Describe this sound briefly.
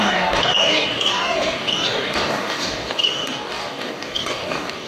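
Badminton rallies in a reverberant gym: sharp cracks of rackets hitting the shuttlecock and squeaks and thuds of court shoes, with players' shouts and calls.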